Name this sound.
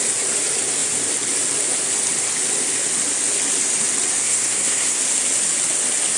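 waterfall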